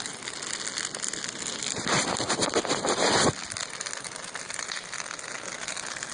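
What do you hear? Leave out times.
Large tire fire burning: a steady hiss of flames with scattered sharp pops and crackles.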